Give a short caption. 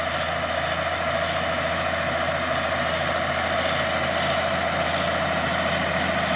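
Allis-Chalmers 200 tractor's six-cylinder diesel engine running steadily under load as it pulls a tandem disc harrow through the field, growing gradually louder as the tractor comes closer.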